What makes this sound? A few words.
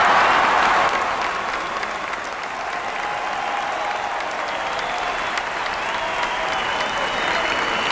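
crowd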